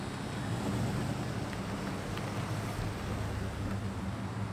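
Pickup truck's engine and exhaust running with a steady low drone as it drives slowly past, with wind noise on the microphone over it.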